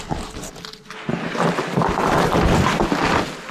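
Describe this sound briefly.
Footsteps and rustling in dry leaves and twigs.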